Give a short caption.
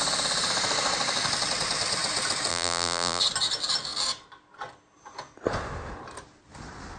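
Belt grinder running while a drill bit held in a fixed-angle jig is ground against the abrasive belt over the contact wheel, a steady grinding noise.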